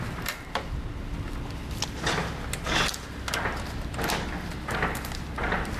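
Hands working the hood latch assembly on the radiator support: a couple of sharp clicks about half a second in, then a run of short rubbing scrapes about every half second.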